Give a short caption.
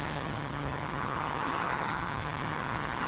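British Airways Boeing 777-300's twin turbofan engines on final approach with landing gear down.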